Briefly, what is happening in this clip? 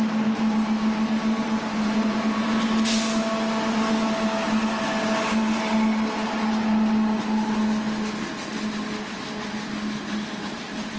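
Eastbound BNSF freight train led by diesel locomotives approaching and passing.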